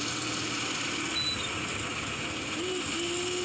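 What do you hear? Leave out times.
Engine of a Chance Rides miniature train locomotive running steadily as the train rolls along.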